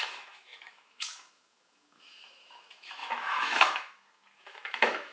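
Cardboard box being opened and handled, rustling and scraping in a few short bursts, the loudest about three and a half seconds in.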